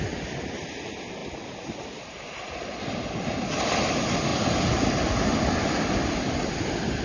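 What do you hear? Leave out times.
Sea surf breaking on a sandy beach, the waves rushing in and washing up the shore in slow swells that rise and fall. Wind gusts on the microphone add a low rumble.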